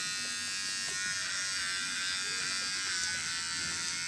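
Cordless electric pet clippers running with a steady buzz while shaving the fur on a dog's belly.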